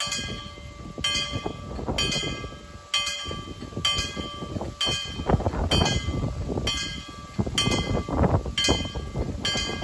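Level crossing warning bell striking in a steady rhythm, a little more than once a second, each strike ringing briefly: the crossing's warning that a train is coming and the barriers are about to lower.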